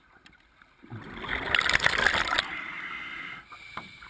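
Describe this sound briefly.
Scuba diver breathing through a regulator.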